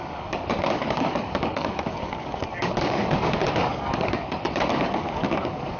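Aerial fireworks display: shells bursting overhead, many sharp bangs in quick succession with no pause between them.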